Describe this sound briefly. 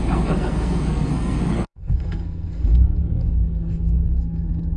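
Car engine running, heard from inside the cabin as a steady low rumble with a faint hum, cut abruptly into short segments.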